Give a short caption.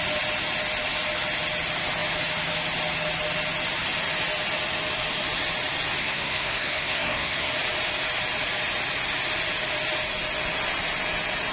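Large sawmill band saw running and ripping a squared timber beam: a steady, even hiss with a constant tone underneath.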